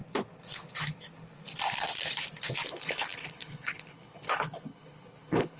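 Paper wrapping crinkling and rustling as paper-wrapped glass dishes are handled, densest about one and a half seconds in. Scattered light knocks and taps come before and after it.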